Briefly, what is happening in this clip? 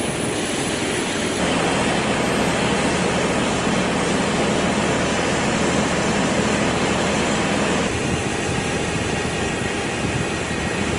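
Steady engine and machinery drone with a constant high whine, from the equipment working around an aircraft being pressure-refueled.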